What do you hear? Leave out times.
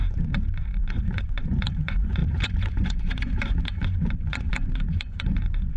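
Steady low rumble with dense crackling clicks from a camera riding on a rowing double scull under way: wind and water noise with rattling of the boat and mount.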